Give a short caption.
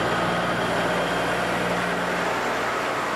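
Diesel railcar set pulling out and rolling past.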